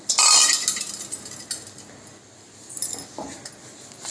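Sattu (roasted gram flour) tipped by hand into a steel bowl: a short rushing hiss about half a second in, then a few light clinks against the bowl.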